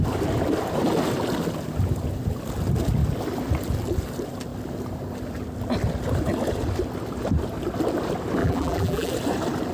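Steady wind and water noise over open water, with a few light knocks and taps scattered through it.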